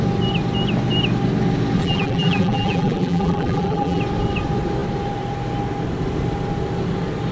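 Approaching EMD SD70MAC diesel-electric locomotive, its V16 two-stroke EMD 710 engine working under power as a low, steady rumble with a faint steady tone above it. A small bird chirps in quick runs of three notes several times.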